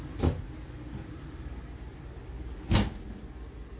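Two sharp knocks about two and a half seconds apart, the second a little louder: wooden RV cabinet doors being shut, over a steady low background hum.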